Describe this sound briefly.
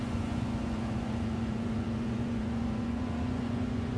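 Hot-water carpet extraction machine and wand running steadily on carpet: a constant drone with a low hum under a broad suction hiss.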